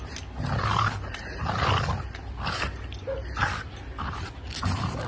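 A dog growling in short, repeated bursts, about one a second.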